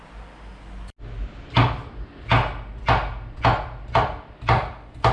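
Kitchen knife slicing a vegetable on a wooden cutting board: sharp, even chops about two a second, starting about a second in.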